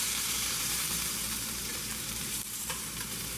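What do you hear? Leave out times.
Folded queso birria tacos frying in a pan in a little olive oil.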